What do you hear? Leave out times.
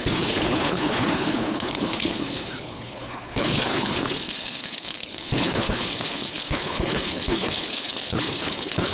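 Consumer fireworks going off.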